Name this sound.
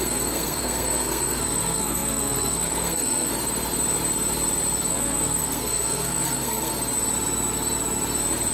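washing machine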